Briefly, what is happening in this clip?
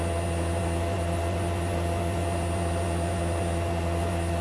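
Steady drone of a helicopter's engine and rotor heard from inside the aircraft: a constant low hum with several fixed tones over an even hiss, unchanging throughout.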